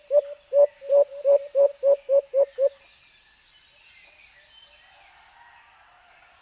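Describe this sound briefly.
White-eared brown dove calling.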